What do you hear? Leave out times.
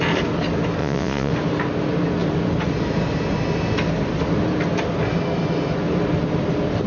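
JCB backhoe loader's diesel engine running steadily as it works its digging arm and bucket, with a few short knocks from the working gear.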